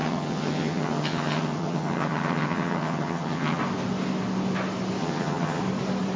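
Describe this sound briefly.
A steady low machine hum in a bakery kitchen.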